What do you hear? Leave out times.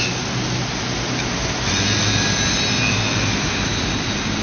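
Rain falling on a wet street, a steady hiss, with traffic running through the water on the road.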